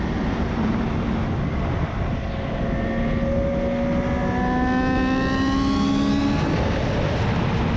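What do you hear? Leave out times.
Motorcycle engine running at highway speed under heavy wind rush.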